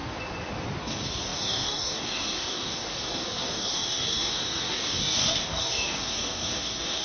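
A train crossing the steel railway bridge alongside: a steady rumble, with brief faint wheel squeals now and then.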